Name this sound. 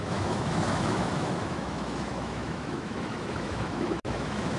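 ocean waves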